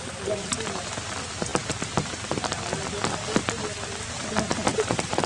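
Rain falling on wet ground and leaves: a steady hiss dotted with many sharp, irregular drip ticks.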